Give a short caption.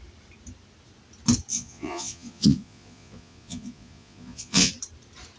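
Irregular small clicks and taps of a hand tool and wires against a wall outlet and its metal box as the outlet is wired, with a few sharper knocks spread through.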